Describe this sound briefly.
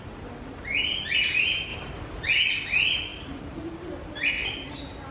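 Small cage birds chirping.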